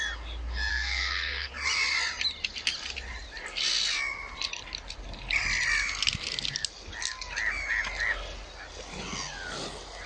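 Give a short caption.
A large flock of seabirds on the sea calling, many short overlapping calls one after another.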